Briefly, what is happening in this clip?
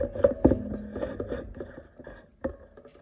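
Handling noise as a hand-held camera is moved: irregular knocks and rubbing over a steady low hum.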